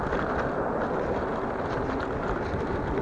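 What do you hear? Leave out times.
Electric bicycle riding along an asphalt road: wind buffeting the microphone and tyre noise, with a faint steady whine.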